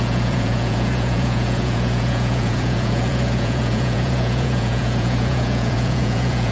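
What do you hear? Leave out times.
Roots RD 180 ride-on power sweeper running steadily with its hopper raised in high-dump position.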